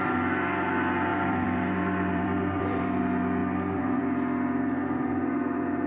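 Jupiter gong, a planetary gong tuned to Jupiter, ringing in a sustained wash of many steady overtones at an even level, with no separate strike standing out.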